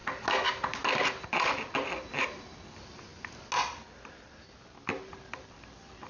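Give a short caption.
Hands handling small-engine parts: a run of clicks, knocks and clatter of plastic and metal pieces, with some scraping.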